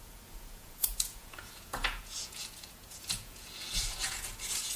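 Small metal line clippers snipping the tag end of fishing line off a freshly tightened Rapala loop knot: a few sharp snips and clicks. Near the end, light rustling and clicking as the hard plastic plug and its treble hook are handled.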